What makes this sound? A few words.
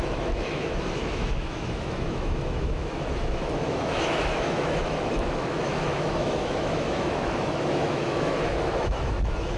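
jet engine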